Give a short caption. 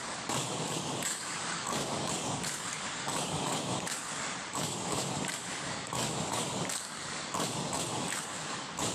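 Tinikling poles tapped on a wooden gym floor and clapped together in a steady repeating rhythm of sharp knocks, several sets of poles going at once, with dancers' feet landing between them.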